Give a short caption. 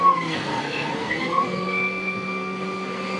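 Vision Marine E-Motion 180E electric outboard running under way: a steady electric whine over the rush of water and wind.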